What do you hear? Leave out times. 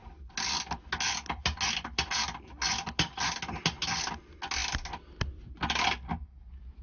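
Ratcheting wrench clicking in repeated runs as an exhaust gas temperature sensor is tightened back into a personal watercraft's exhaust.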